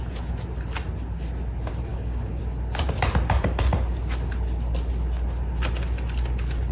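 A hand patting and rubbing an Abyssinian cat's fur: soft rustling with light, quick pats, thickening into a brief flurry of pats about three seconds in.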